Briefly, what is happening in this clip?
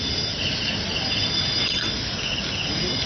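Steady chorus of crickets chirping in a high, pulsing trill. A few sharp clicks cut through it.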